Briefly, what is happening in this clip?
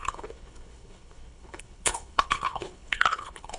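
Close-miked eating of agar-agar noodles in cold soybean soup: slurps and chewing with crunches, and many sharp clicks of a plastic spoon in a glass bowl.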